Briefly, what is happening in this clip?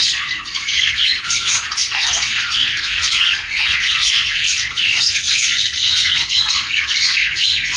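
A flock of budgerigars chattering together: many overlapping chirps, warbles and squawks, without a pause.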